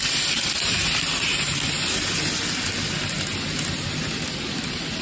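N gauge model train running on the layout's track: a steady hissing rattle of small wheels on rails that slowly fades as it moves away, with a couple of faint clicks in the first two seconds.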